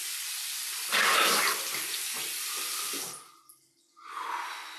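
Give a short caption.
Bathroom tap running into a sink, the water splashing in three surges.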